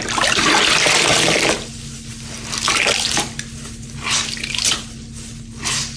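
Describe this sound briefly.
A soaked sponge squeezed by gloved hands in a bowl of sudsy fabric-softener rinse water.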